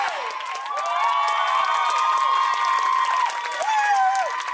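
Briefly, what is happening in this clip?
A crowd screaming and cheering.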